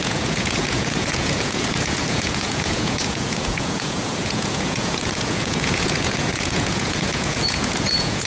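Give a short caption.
Campfire crackling steadily with many sharp pops.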